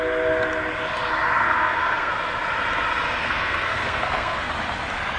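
Diesel freight locomotive's multi-chime air horn sounding a held chord that cuts off about a second in, followed by a steady roar that swells and eases as the approaching train nears the crossing.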